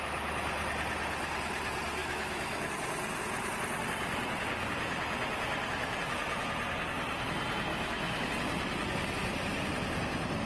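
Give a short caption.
Mercedes-Benz MBE4000 12.8-litre inline-six turbo diesel of a Freightliner M2 truck running steadily at idle.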